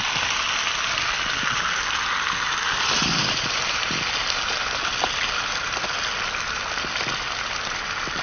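Tomato-based barbecue sauce sizzling in oil in a frying pan: a steady hiss that eases slightly toward the end.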